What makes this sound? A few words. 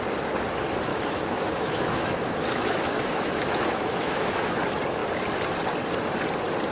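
water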